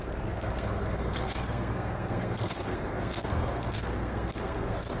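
Hand scooping and pressing moist coconut laddu mixture in a steel plate: faint, irregular soft crackles and squishes as the fingers work the coconut.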